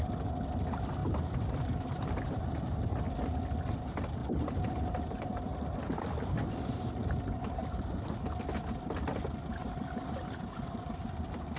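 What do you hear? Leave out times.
Small fishing boat's engine idling steadily, with a few light knocks scattered through.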